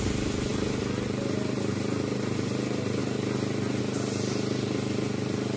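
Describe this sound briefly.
An air compressor runs steadily while a paint spray gun hisses as it sprays motorcycle body panels.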